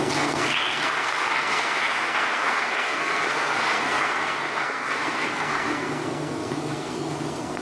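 Audience applause, swelling about half a second in and dying away by about five and a half seconds in.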